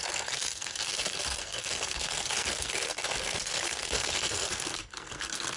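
Plastic bags of diamond painting drills crinkling as they are handled, a dense crackle of fine clicks with a short pause about five seconds in.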